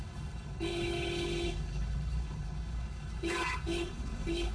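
Vehicle horns in stop-and-go street traffic: one held honk lasting about a second near the start, then a run of short quick toots in the second half, over the steady low rumble of engines, heard from inside a car.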